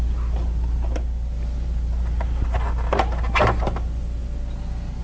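Hard plastic factory air-intake resonator being unfastened and lifted off the engine by hand: a few scattered clicks, then a cluster of plastic knocks and rattles, loudest about three and a half seconds in, over a steady low hum.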